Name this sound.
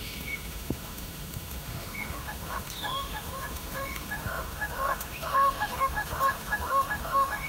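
geese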